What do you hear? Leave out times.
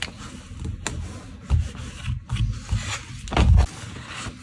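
Paper stickers being peeled off their backing sheet and pressed onto a sticker-book page, with irregular crackling, peeling and paper rustling.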